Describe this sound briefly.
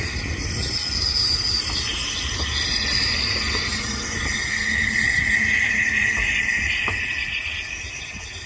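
Narrow-gauge steam locomotive running slowly past with its steam hissing.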